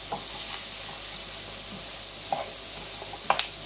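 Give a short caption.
Spice masala and chopped onion sautéing in a pan, a steady sizzle while the onion softens, with irregular clicks and scrapes of a utensil stirring against the pan.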